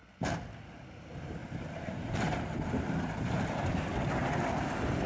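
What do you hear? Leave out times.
Ford F-250 pickup truck running close by.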